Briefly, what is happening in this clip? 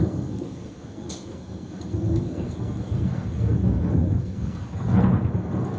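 Rolling thunder.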